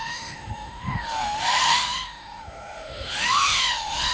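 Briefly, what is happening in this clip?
Racing FPV quadcopter's T-Motor BMS Raptor V2 brushless motors whining under hard throttle, the pitch swinging up and down with repeated throttle surges as the quad flips and carves.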